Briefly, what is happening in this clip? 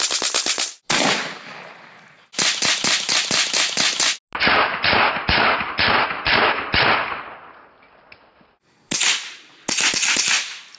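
.22 LR rifle shots.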